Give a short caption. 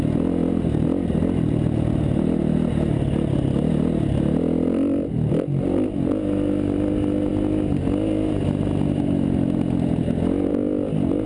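Dirt bike engine running hard under way.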